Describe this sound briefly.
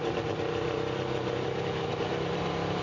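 Diesel pulling truck's engine held at high revs on the line.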